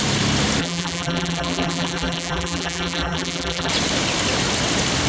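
Steady outdoor background noise: an even rushing hiss with a low hum beneath it.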